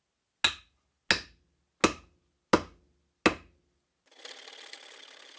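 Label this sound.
mallet strikes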